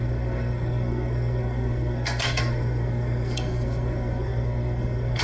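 Steady low hum of a bench spectrum analyzer's cooling fan and electrical equipment, with a few light clicks about two seconds in and again near the end as the duplexer cavity's tuning nut is handled.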